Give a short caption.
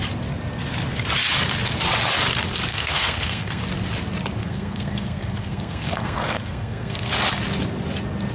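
Dry fallen leaves crunching and rustling in irregular bursts as feet move through thick leaf litter.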